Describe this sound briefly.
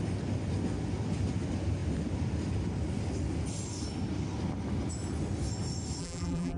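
Freight train of fuel tank wagons rolling slowly past at close range under a track-work speed restriction of about 20 km/h. A steady heavy rumble of steel wheels on rail runs throughout.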